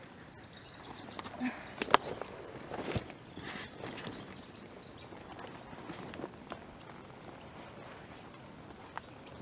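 Outdoor ambience with a small bird twittering in short, quick phrases, scattered sharp clicks and knocks (the loudest a pair about one and a half seconds in), and a steady high hiss underneath.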